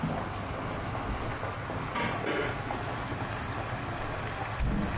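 A pan of chicken curry simmering on a gas hob, a steady sizzling hiss, with two light knocks about halfway through and a low bump near the end before the sound cuts off abruptly.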